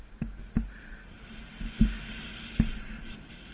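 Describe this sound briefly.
Mountain bike being ridden down a rough freeride trail, heard up close: irregular knocks and rattles as the bike takes bumps and drops, over a hiss of rolling tyres and wind that comes and goes.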